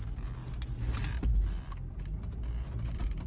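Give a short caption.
Off-road 4x4 driving slowly over a rough dirt trail: a low rumble of engine and tyres, with scattered knocks and rattles.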